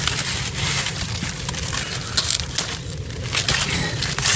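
Rustling and crinkling of squash vines, leaves and plastic mulch film being handled, with one sharp click a little before the three-second mark, as shears are brought to the squash stem for cutting.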